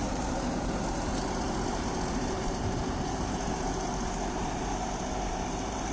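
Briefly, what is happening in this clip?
John Deere 5075E tractor's 2.9-litre common-rail diesel engine running steadily under load, driving a Shaktiman Tusker rotary tiller through the PTO as it mulches banana stalks into the soil.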